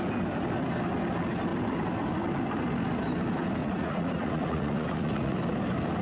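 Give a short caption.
Caterpillar 320D hydraulic excavator working: its diesel engine runs loud and steady under load.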